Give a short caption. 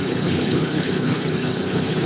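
A brief burst of noise.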